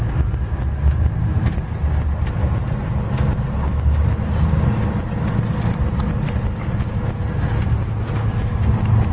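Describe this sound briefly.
A Gen III Hemi V8 in a 1928 Dodge rat rod cruising steadily at highway speed, heard from inside the cab as a continuous low drone mixed with road and wind noise.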